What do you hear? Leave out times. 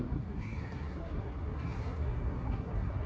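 Steady low rumble from the steam train.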